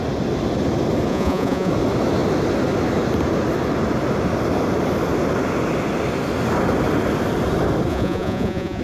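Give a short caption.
Ocean surf breaking and washing up a sandy beach, mixed with wind buffeting the microphone.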